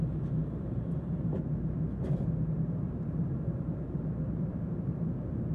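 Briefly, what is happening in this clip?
Steady low hum inside an N700 series Shinkansen car as the train draws to a halt at the platform.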